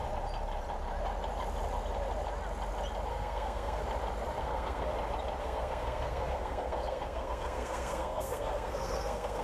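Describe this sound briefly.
Shantui crawler bulldozer working: its diesel engine running steadily under the clatter of its steel tracks.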